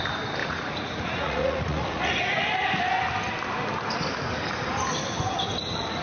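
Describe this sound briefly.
Live gym sound of a basketball game: a basketball bouncing on the hardwood court amid indistinct voices of players and spectators, echoing in a large hall.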